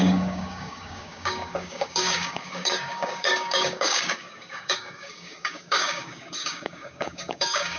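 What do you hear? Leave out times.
Onions and tomatoes frying in oil in a cooking pot, stirred with a spoon that knocks and scrapes against the pot.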